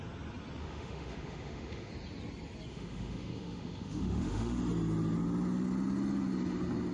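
A passing car's engine: its note rises about halfway through as it pulls away, then holds steady for a few seconds and eases off near the end. Underneath is a low steady rumble of background traffic.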